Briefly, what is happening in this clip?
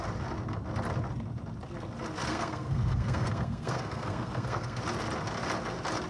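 Heavy thunderstorm rain pouring steadily.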